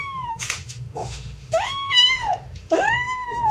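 Tabby kitten with a broken hind leg meowing in distress three times while the leg is being splinted and cast; each cry is long, rising and then falling in pitch. Short rustles between the cries.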